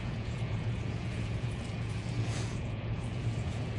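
Steady low hum with an even hiss, the room's background noise, with a brief soft noise about two seconds in.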